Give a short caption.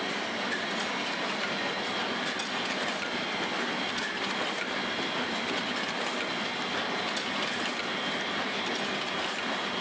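Automatic wire coat-hanger forming machine running. Its levers and bending head cut and bend wire into hangers with a loud, steady, rapid metallic clatter.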